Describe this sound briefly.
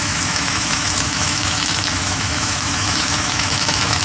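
Kailan (Chinese broccoli) stir-frying in oil in a pan over high heat, a steady sizzle with small crackles.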